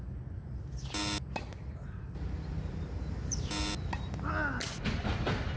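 Tennis serves: sharp pops of the racket strings striking the ball, about one and a half seconds in and again near five seconds, with two short buzzing tones in between.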